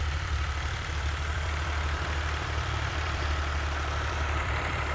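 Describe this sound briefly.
Farm tractor's diesel engine running steadily with a deep, even hum.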